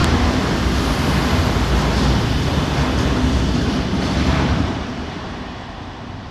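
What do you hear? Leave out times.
A Madrid Metro Serie 2000 electric train runs past along the platform track, a loud rumble of wheels on rail with a steady motor hum.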